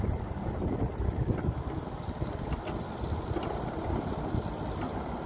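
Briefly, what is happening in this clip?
Diesel engine of a Caterpillar E120B hydraulic excavator running steadily under load as it digs soil and loads a dump truck.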